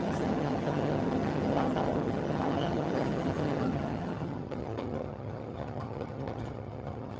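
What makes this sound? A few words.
train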